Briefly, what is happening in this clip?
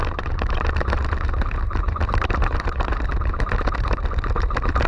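Outrigger fishing boat's engine running steadily while under way, mixed with the rush of choppy sea water around the hull.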